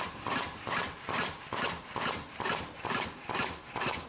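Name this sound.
engine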